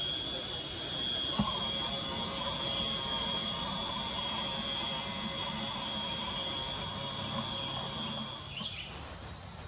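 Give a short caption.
Forest insects.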